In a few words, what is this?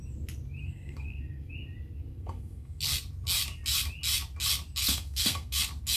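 ratchet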